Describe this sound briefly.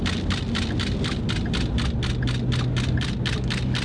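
Rain hitting the windshield and body of a moving vehicle, heard from inside the cab.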